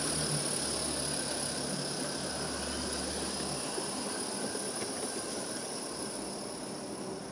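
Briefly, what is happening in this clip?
Five coupled G scale live-steam locomotives running on the track and moving away into a tunnel.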